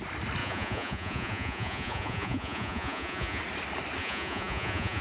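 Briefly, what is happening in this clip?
Small sea waves washing over a pebble shore, with wind buffeting the microphone in a low rumble.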